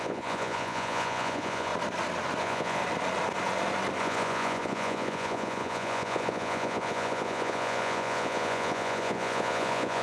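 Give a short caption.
Motorcycle-based tuktuk running along a road: a small engine under way with steady wind and road noise.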